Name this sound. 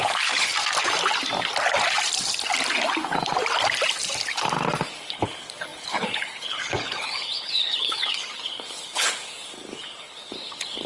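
water splashing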